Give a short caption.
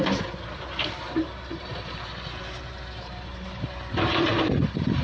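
Diesel engine of a Solar 130W wheeled excavator running steadily as it loads soil into a dump truck.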